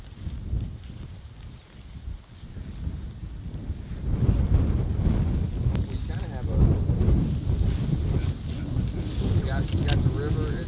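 Wind buffeting the microphone outdoors, a low rumble that gets louder about four seconds in and stays strong.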